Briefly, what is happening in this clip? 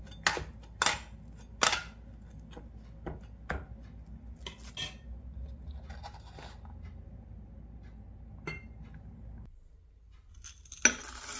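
Silicone spatula pressing and tapping a crumbled waffle-and-butter base into a square metal cake ring, with a string of sharp clinks and taps as it knocks the crumbs and the ring.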